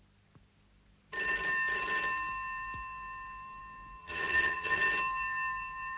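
A telephone bell ringing in the British double-ring pattern, "brr-brr", three times about three seconds apart. The first ring comes after about a second and a half of quiet, and the bell's tone lingers and fades between rings.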